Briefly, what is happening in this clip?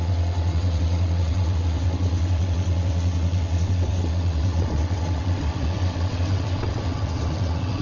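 CSX freight train passing close by: the steady deep drone of its diesel locomotives runs with the rolling noise of freight cars on the rails.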